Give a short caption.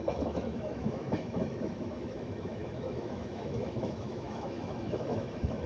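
Passenger train running, heard from aboard a coach: a steady rumble with the wheels clattering and knocking irregularly over the track.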